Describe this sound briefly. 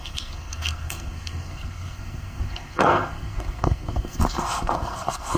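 Handling noises around a motorcycle.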